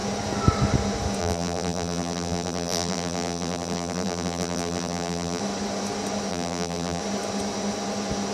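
Steady machine hum with a low steady tone, like a computer's cooling fan running, with a few soft knocks about half a second in.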